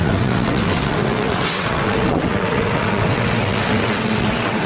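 Steady rumbling road-vehicle noise on the interstate, with a short hiss about one and a half seconds in.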